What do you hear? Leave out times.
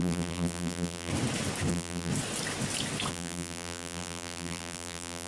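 Steady rain falling on the campsite and the tent fly.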